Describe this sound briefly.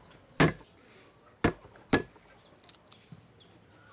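Cleaver chopping garlic cloves on a thick wooden chopping block. First come a handful of separate heavy strikes.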